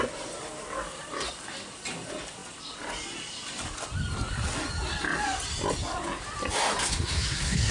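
Pigs grunting in their pens, with scattered knocks. The sound grows louder and denser about halfway through, with a louder cry near the end.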